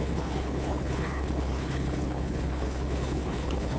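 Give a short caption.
A pleasure boat's engine running steadily at cruising speed, a loud, even low hum.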